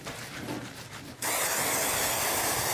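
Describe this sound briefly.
Aerosol can of contact spray adhesive spraying onto a sheet of plastic laminate.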